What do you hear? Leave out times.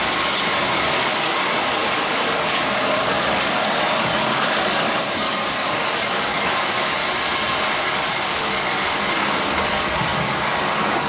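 Mebor HTZ 1300 PLUS horizontal band sawmill running in automatic double-cutting mode: a steady, loud rush of the band blade sawing through a squared log, with the machine's drive running.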